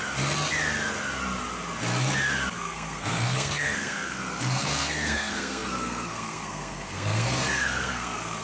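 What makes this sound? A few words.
tractor engine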